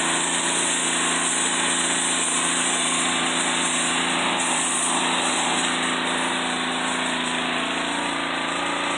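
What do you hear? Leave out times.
Pressure washer running steadily, its motor hum under the hiss of the high-pressure spray washing down a car.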